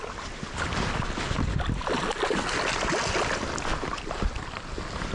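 Irregular splashing and sloshing of shallow stream water as a hooked small rainbow trout thrashes at the surface close to the landing net.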